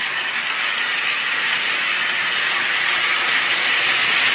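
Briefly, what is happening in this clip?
Model railway goods trains running on the layout's track: a steady rattle of small wagon wheels and running gear on the rails.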